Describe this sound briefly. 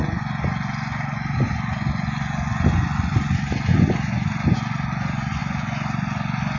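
Two-wheel power tiller's engine running steadily under load while puddling a flooded paddy field, growing louder as it comes closer.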